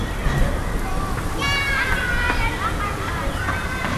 Kleine Hamburger Str., Berlin, Allemagne - Children
Children playing at a soccer field, Zoom H6, MS microphone
28 February 2019, ~15:00